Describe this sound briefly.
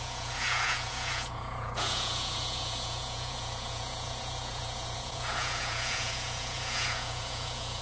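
Gravity-feed airbrush hissing steadily as it sprays paint.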